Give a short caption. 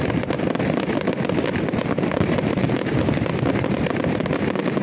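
Aerial fireworks display: a dense, continuous crackling of bursting shells and crackling glitter, with a few louder bangs standing out.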